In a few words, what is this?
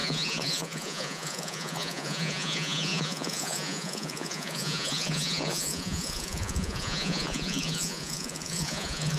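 wind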